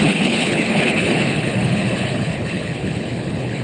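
Small steel kiddie roller coaster train running along its track: a steady rumble of wheels on the rails.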